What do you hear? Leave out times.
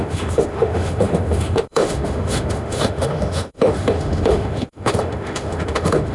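Irregular clicks, scrapes and light knocks of a hand screwdriver turning screws out of the plastic underside of a swivel chair seat, and of the seat cushion being handled.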